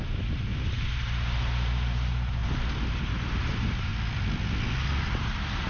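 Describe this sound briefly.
Ford 8N tractor's four-cylinder engine running steadily under load while pulling a Ferguson cultivator through the soil.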